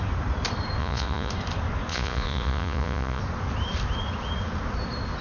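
A few sharp clicks and knocks from beehive parts being handled, the loudest about one and a half seconds in, over a steady low rumble. Small birds chirp, with three short chirps about three and a half seconds in.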